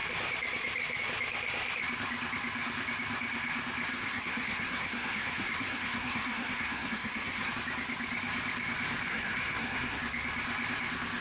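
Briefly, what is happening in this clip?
Paint-spraying equipment running: a steady motor drone under the hiss of a spray gun.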